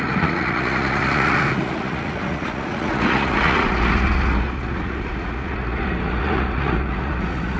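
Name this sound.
dump truck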